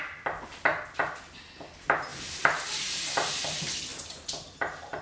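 Kitchen knife chopping boiled eggs on a wooden cutting board: a string of sharp knocks, two or three a second. A steady hiss joins in for about a second and a half in the middle.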